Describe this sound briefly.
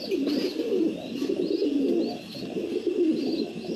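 Pigeons cooing continuously, many overlapping voices, with high bird chirps above them.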